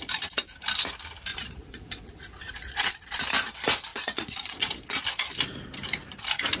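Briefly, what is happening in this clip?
Plastic parts of a Hasbro Transformers Authentics Optimus Prime figure clicking and clattering as it is handled, in irregular sharp clicks with short pauses between them.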